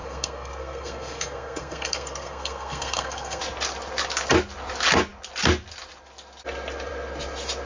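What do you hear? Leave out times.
Plastic ice pack crinkling and rustling as gloved hands press it around temperature sensors.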